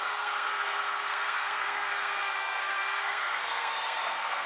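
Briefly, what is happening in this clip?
Handheld fixed-base router running with an ultra-small bearing-guided pattern bit, routing wood along a 3D-printed template. A steady high whine over cutting noise, its pitch sagging and recovering slightly as the bit loads and unloads.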